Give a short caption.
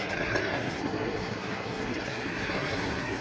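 Green China Railway passenger coaches rolling steadily past, their wheels running on the rails.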